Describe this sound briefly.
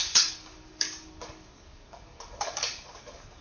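Metallic clicks and clacks of an INSAS rifle's parts as it is handled, about eight sharp, irregular knocks.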